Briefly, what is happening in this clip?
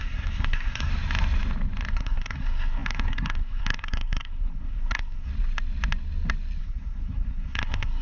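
Car engine revving up and down as the car accelerates, brakes and turns through an autotest course, heard from a camera mounted outside the driver's door. Throughout there is heavy rumble and crackle from the tyres on the loose dirt surface.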